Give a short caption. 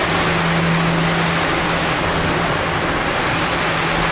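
Small surf breaking and washing up a sandy shore: a steady rushing wash that swells and eases with each wave.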